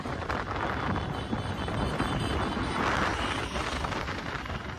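Steady wind rush on the microphone of a moving motorcycle, mixed with its engine and road noise.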